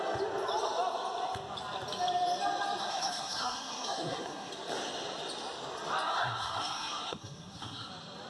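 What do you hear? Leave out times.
Futsal ball being kicked and bouncing on a hard indoor court, with players shouting to each other. It all echoes in a large gym hall.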